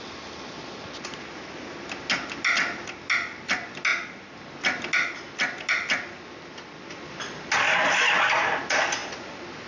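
A diesel hydrant-pump engine that has stood unused for ten years is being cranked and fails to start. There are irregular sharp knocks for a few seconds, about two a second, then one louder burst lasting about a second near the end.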